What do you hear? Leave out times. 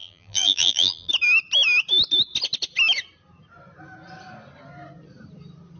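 Oriental magpie-robin singing loudly in three runs of rapid whistled notes mixed with sharp clicking, rasping notes.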